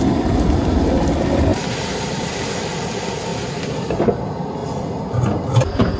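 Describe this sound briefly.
Camp-kitchen cooking sounds at a Coleman two-burner camp stove.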